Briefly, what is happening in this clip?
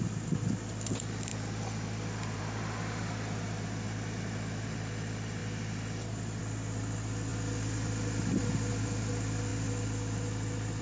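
Honda B18C5 1.8-litre four-cylinder engine of an Integra Type R idling steadily, heard close at its exhaust tip.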